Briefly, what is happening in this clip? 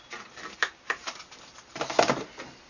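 Packaging being handled: several short scrapes, taps and rustles as the documents packet is set back into the box's moulded tray and the contents are tidied away.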